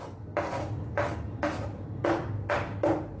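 A metal spoon knocks and scrapes against a wooden cutting board and a glass bowl as diced boiled potato is pushed into the bowl. There are about eight sharp taps, each a little over half a second apart.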